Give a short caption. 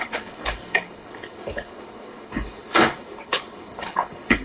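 Rigid plastic card top loaders being handled and set down on a table.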